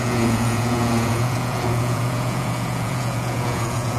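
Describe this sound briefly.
Tractor and engine-driven trailed forage harvester running steadily together, a constant deep engine drone, as the forager picks up mown grass and blows it into the towed silage trailer.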